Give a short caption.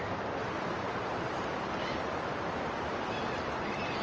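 Steady outdoor ambience, an even rushing noise.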